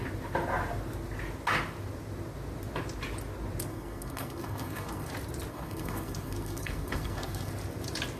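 Raw skin-on peanuts deep-frying in hot oil in a wire mesh strainer: a steady sizzle with scattered sharp crackles, the loudest about one and a half seconds in.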